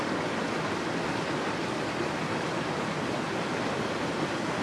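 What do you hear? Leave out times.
Shallow river running over stones: a steady rushing hiss of water.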